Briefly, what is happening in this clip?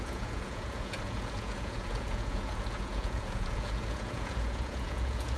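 Sliced pork going into hot oil in a wok and sizzling loudly.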